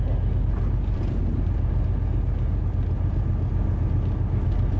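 Semi truck's diesel engine and tyres droning steadily, heard from inside the cab while cruising at highway speed.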